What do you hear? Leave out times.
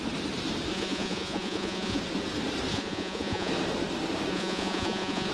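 Loaded coal hopper wagons of a long freight train rolling past, a steady rumble and clatter of wheels on the rails, with a faint high wheel squeal running through it.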